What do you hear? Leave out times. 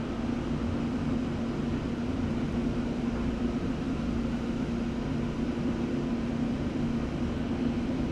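Siemens SD-160 light rail car running along the track, heard from inside the driver's cab: a steady low hum over continuous wheel-on-rail rumble.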